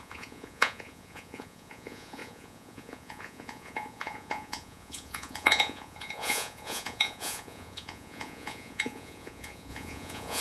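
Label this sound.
chopsticks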